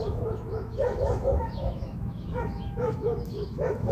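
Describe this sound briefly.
Young shepherd-type puppies play-fighting, giving short, pitched yips and whines in quick runs through most of the stretch.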